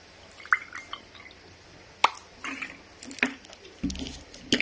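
An orange drink poured from a plastic bottle into a glass tumbler: a few separate drips and splashes with short sharp knocks between them.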